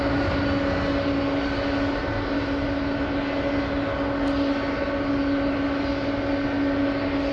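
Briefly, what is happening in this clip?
Jet airliner engines running, a loud steady noise with a constant whine held over it.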